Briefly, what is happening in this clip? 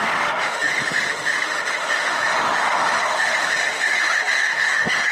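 Industrial rail-yard noise: a steady hiss with a high, wavering whine and scattered low knocks and rattles.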